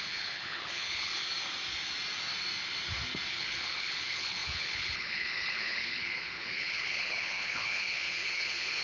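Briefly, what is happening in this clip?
Homemade bandsaw mill running, its drive belt and pulley spinning: a steady, even mechanical hiss with no changes in speed.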